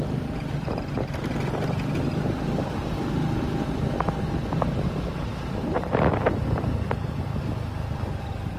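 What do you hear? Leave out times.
Small motorcycle's engine running steadily while riding, with road rumble and a few short knocks.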